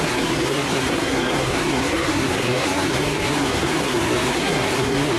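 Steady cockpit noise of a Boeing 777 on short final: an even rush of air with a low, constant hum beneath it.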